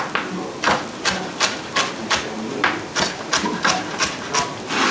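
Chef's knife chopping celery stalks on a plastic cutting board: a quick run of crisp cuts ending in taps on the board, about three strokes a second, slightly uneven.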